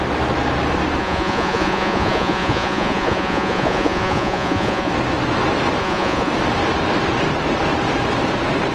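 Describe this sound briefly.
Boeing 787-8 jet engines running at idle during pushback: a steady, even roar with a faint high whine held on one pitch.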